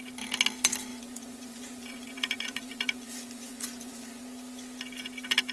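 Small metal clicks and taps in three short clusters as a hand works a small tool on the bolts of a 5-inch gauge model locomotive's metal frames, over a steady low hum.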